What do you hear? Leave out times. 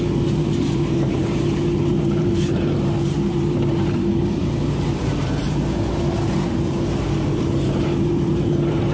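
A 20 hp Billy Goat leaf vacuum running steadily at full speed, its engine and impeller making a loud, even drone, with scattered clicks as leaves and debris are sucked up the intake hose.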